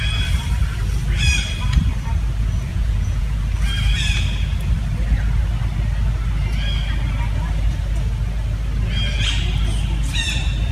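Young long-tailed macaque giving short, high-pitched cries in little clusters every two to three seconds, over a steady low rumble.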